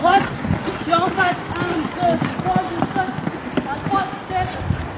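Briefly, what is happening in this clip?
A guide's voice giving short, repeated calls to steer a blind show-jumping rider around the course.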